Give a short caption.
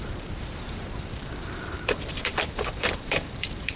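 Small plastic eyeshadow compacts clicking and tapping as they are handled.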